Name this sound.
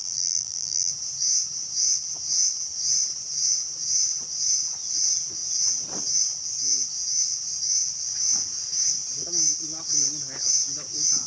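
insects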